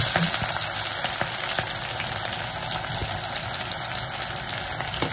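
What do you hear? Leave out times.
Sliced onions and dried red chillies frying in hot oil in a kadai.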